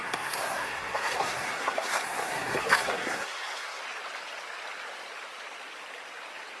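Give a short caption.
Shallow stream water rushing and splashing around feet in the water, thinning out and fading away. Later, a run of sharp knocks and bumps.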